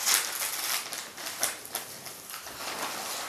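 Border collie biting and tugging at a sticky lint-roller sheet stuck to its front paw, the paper crinkling and crackling in several short spells.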